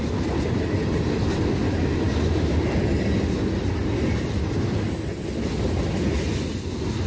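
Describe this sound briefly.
Freight cars of a long mixed freight train rolling past close by: a steady rumble of steel wheels on rail with clickety-clack over the rail joints and occasional faint high wheel squeals.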